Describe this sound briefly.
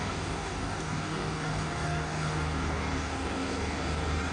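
Heavy diesel engine of a road roller running steadily.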